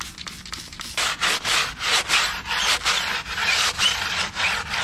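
A brush scrubbing a car wheel with cleaner, in quick back-and-forth strokes of about three a second that start about a second in.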